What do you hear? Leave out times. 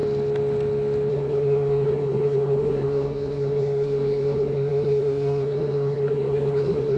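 Boat motor running steadily with a constant whine over a low hum.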